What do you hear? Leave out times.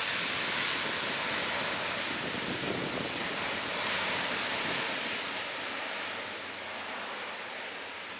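Airbus A400M's four turboprop engines with eight-bladed propellers at take-off power as the aircraft rolls down the runway, passes close by and climbs away. The loud, dense engine noise peaks as it goes past, with a low hum dropping in pitch.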